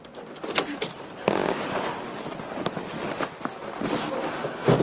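A sharp knock, then scattered clicks and rattles from a metal-framed glass-paned door as it is opened, over a steady hiss of background noise.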